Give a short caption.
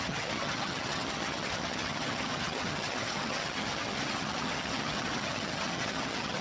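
Shallow stream rushing over a flat rock bed.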